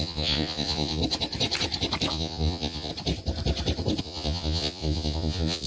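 A large coin scraping the coating off a scratch-off lottery ticket in quick, repeated strokes.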